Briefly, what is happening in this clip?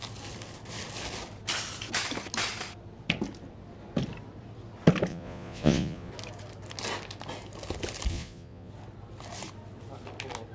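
Handling noises while shopping: plastic packaging crinkling and goods being picked up and set down, a string of knocks and rustles over a low steady hum.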